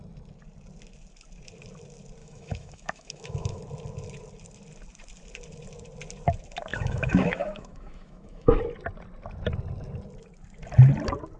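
Underwater sound as picked up by a submerged camera: a low, muffled wash with scattered faint clicks, broken in the second half by several short gushes of exhaled air bubbles.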